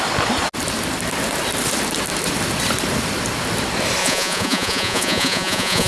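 Steady outdoor background hiss; after a brief dropout about half a second in, a low wood fire of glowing embers crackles with scattered small pops, and faint high chirps come and go.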